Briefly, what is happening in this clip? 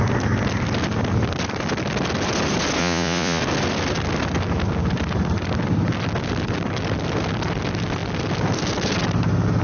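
Cruiser motorcycle engines running steadily at road speed, with heavy wind noise on the microphone.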